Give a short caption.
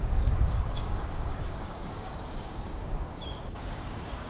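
Outdoor ambience by the water: scattered short bird chirps over a faint, high, pulsing trill.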